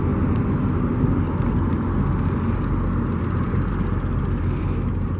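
Steady outdoor rumble: an even, unbroken mix of low hum and wide noise, with no distinct events.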